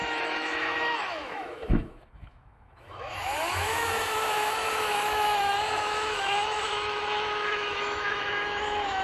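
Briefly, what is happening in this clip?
EGO 18-inch 56-volt battery chainsaw cutting through a log: a steady electric-motor whine with the chain running through the wood.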